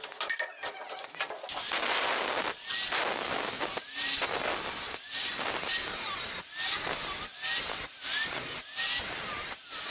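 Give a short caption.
Handheld electric stone cutter with a diamond blade cutting through a stone slab.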